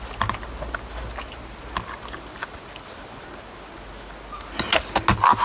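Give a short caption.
Clear stamps and magnets being handled and set down on a stamping platform: scattered light clicks and taps.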